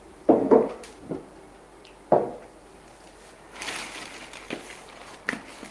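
Glass jars set down on a wooden table: a couple of knocks about half a second in and another near two and a half seconds, followed by rustling from about four seconds in.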